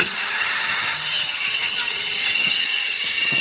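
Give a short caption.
A power tool cutting or sanding wood, a dense high whine whose pitch wavers as it loads.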